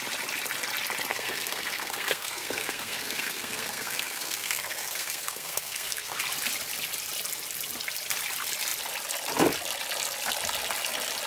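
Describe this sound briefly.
Running water, a steady gushing and trickling.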